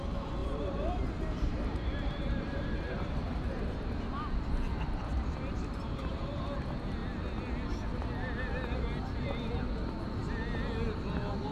Alexanderplatz, Mitte, Berlin, Germany - walking
Sonopoetic paths Berlin
4 September 2015, 14:56